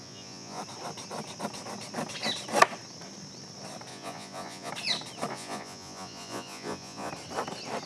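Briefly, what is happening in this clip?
Large knife slicing and paring the rind off a raw jackfruit on a wooden chopping board: many short cutting strokes and knocks on the board, with rubbing and scraping between them.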